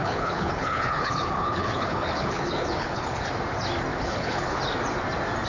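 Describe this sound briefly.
Eurasian tree sparrows chirping, many short high chirps scattered throughout over steady background noise.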